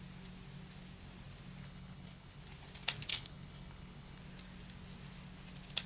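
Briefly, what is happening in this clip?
Scissors cutting small pieces of fabric backed with paper fusible web: quiet snipping.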